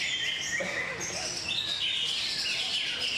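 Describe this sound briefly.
Several caged greater green leafbirds (cocak ijo) singing against one another in a contest: a dense, overlapping, unbroken stream of high chirps, whistles and trills.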